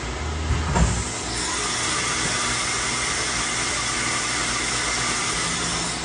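SYIL X7 CNC mill running inside its enclosure: a low thump about a second in, then a steady hiss with a faint high whine.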